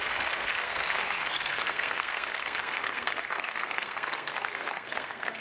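Audience applauding in a small club, the clapping thinning out and dying down near the end.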